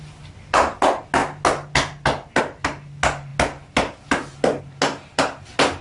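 A massage practitioner's open hand patting a man's back through his shirt in steady, even slaps, about three a second, starting about half a second in.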